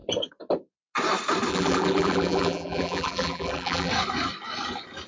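A few light clicks, then a farm tractor's engine starts abruptly about a second in and runs loud and steady. It is starting after sitting unused for a couple of weeks.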